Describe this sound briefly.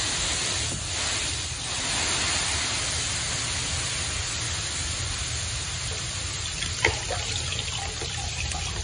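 A hot carpet seaming iron being handled and set down on a towel over a carpet seam.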